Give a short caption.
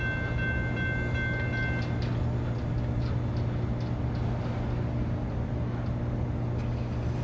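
Steady low rumble of a Norfolk Southern autorack freight train rolling away, easing slightly as it recedes.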